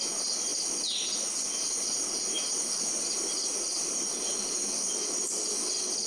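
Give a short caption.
Night insect chorus: crickets trilling steadily in several high pitches, one layer pulsing quickly.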